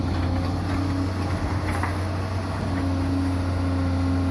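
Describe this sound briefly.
Hitachi UH045-5 long-reach hydraulic excavator running under work.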